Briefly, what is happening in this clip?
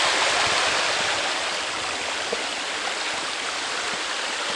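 Mountain stream with a small cascade rushing.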